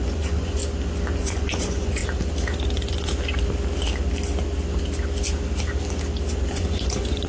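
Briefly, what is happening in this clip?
Ragdoll cat licking a lickable Churu treat from a squeeze tube: a run of faint, irregular wet licking clicks over a low steady hum.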